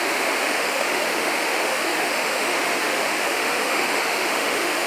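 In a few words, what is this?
waterfall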